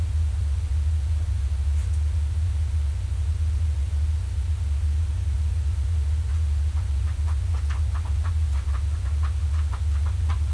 Sound effects > Animals
Cat-flap 5
Subject : A cat flap. it's in between two other doors/cat flaps the cats need to go though. Date YMD : 2025 September 04 In the early morning a bit after 3am. Location : Gergueil 21410 Bourgogne-Franche-Comté Côte-d'Or France. Hardware : DJI Mic 3 TX. Onboard recorder "Original" / raw mode. Weather : Processing : Trimmed and normalised in Audacity.
cat-flap, France